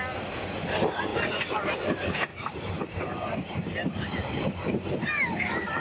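Moving passenger train heard from inside the carriage: the steady running noise of the train with people's voices talking over it.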